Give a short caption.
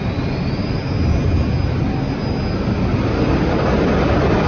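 New York City subway train running in an underground station.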